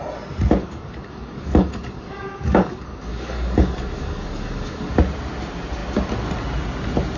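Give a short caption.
Kitchen knife chopping on a plastic cutting board.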